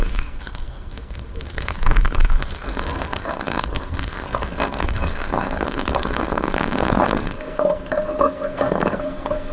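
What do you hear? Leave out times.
Fried eggs, bacon and bread sizzling and crackling in a frying pan, with a few louder knocks now and then.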